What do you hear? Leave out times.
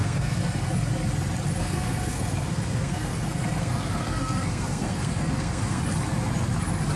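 Steady low rumble of outdoor background noise, with no clear separate event standing out.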